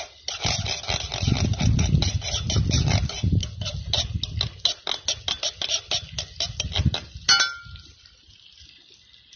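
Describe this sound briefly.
Food frying in an aluminium pan over a wood fire: a sizzling hiss with a utensil stirring and scraping against the metal.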